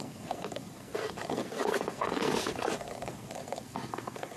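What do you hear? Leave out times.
Hands handling and turning over a cardboard toy box, with fingers rubbing and scraping over its surface and light taps and clicks as it is gripped and shifted.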